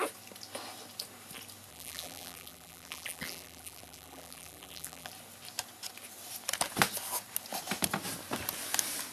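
Mother dog licking a newborn puppy: wet licking and slurping mouth sounds with scattered clicks, most frequent in a busy stretch near the end.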